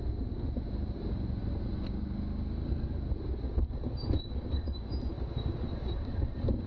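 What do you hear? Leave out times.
Polaris Sportsman ATV engine running hard along a bumpy dirt trail, with knocks and rattles from the rough ground.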